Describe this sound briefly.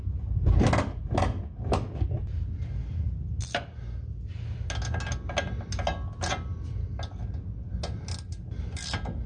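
Ratchet wrench clicking in short runs as the U-joint strap bolts at the rear axle's pinion yoke are tightened.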